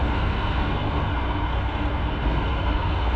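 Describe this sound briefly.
Motorcycle being ridden at a steady speed: a low engine hum under heavy wind and road noise on the onboard microphone.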